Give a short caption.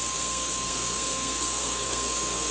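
Workshop tool noise.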